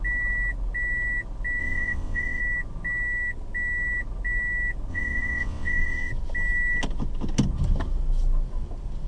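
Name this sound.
car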